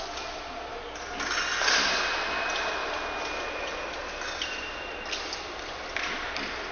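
Electric épée scoring machine sounding a steady high beep for about three seconds as a touch registers, just after a short loud burst of noise. A slightly higher tone follows briefly.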